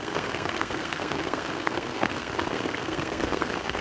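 Heavy rain falling on the river and the boat: a dense, steady patter of drops with many close individual drop hits.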